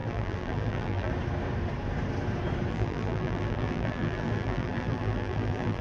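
Freight train of covered hopper cars rolling slowly past, a steady, even noise of wheels running on the rails.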